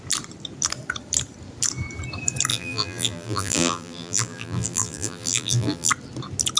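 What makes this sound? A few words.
plastic wrapper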